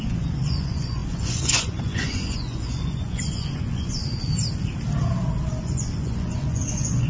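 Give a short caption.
Insects droning steadily at a high pitch.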